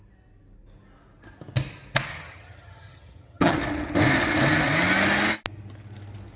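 Two sharp knocks, then a mixer grinder's steel jar running for about two seconds with its pitch rising as the motor spins up, grinding a cooked tomato, onion and cashew mixture into paste, and cutting off suddenly.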